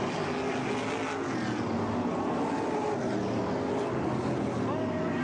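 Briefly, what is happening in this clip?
A pack of winged sprint cars' V8 engines running hard while racing, several engine notes overlapping and rising and falling continuously as the cars go through the turns.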